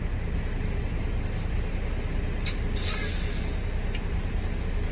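Truck engine idling, a steady low rumble heard inside the cab, with a short hiss and a couple of clicks about three seconds in.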